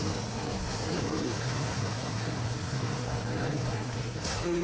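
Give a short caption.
Indistinct voices of several people talking, over a steady low hum.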